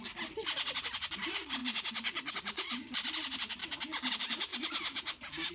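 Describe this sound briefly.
Featherless parrot chicks begging to be fed.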